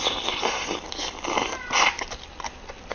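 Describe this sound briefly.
Close-miked eating sounds: chewing and biting into pieces of chewy duck meat.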